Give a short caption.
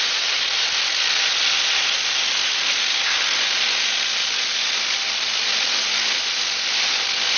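A multi-torch CNC flame-cutting machine cutting steel plate, its torch jets giving a steady, even hiss with a faint steady hum underneath.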